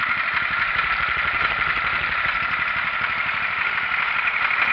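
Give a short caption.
8 hp Briggs & Stratton single-cylinder engine in a Cub Cadet 76 garden tractor running steadily, newly swapped into the tractor and running again.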